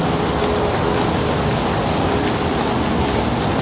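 Steady rain falling, heard as an even hiss.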